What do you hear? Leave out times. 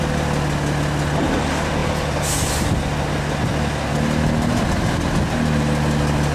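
Diesel engine of a heavy aerial-platform fire truck running at low revs as it inches through a tight gap, its note rising and falling with small bursts of throttle.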